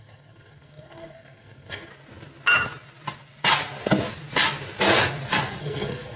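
Wooden spatula stirring sugar into grated potato and mawa frying in a nonstick kadhai, with a scraping stroke about every half second starting halfway through. Before that, a single sharp knock follows a near-silent start.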